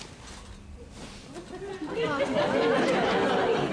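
Studio audience laughing, many voices at once, swelling up about halfway through and dying away near the end. Faint rustling and knocks come before it.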